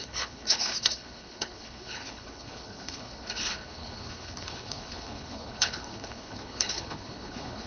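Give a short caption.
Food sizzling on a flat-top griddle.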